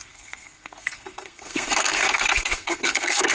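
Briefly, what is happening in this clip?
Garden birds: scattered short clicks and calls.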